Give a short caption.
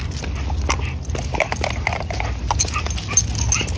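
A dog making a series of short, high little sounds, with scattered small clicks and a steady low rumble underneath.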